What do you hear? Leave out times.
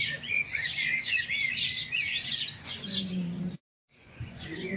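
A chorus of many small birds chirping and twittering without pause.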